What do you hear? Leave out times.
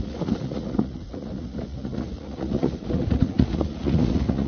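Sled being towed through deep powder snow, heard from on board: it slides and scrapes over the snow in an uneven run of small bumps and knocks, with the tower's footsteps crunching ahead and wind on the microphone.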